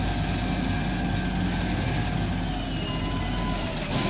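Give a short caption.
Peterbilt 320 garbage truck with an Amrep Octo automated side loader manoeuvring: its diesel engine runs steadily, revving up and down, with a few sharp hisses of air brakes.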